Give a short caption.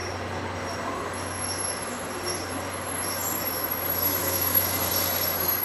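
DD51 diesel-hydraulic locomotive hauling 14 series coaches rolling slowly into the platform, engines running and wheels squealing on the rails.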